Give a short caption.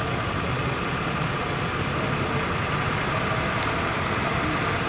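Steam locomotive No. 152 starting away.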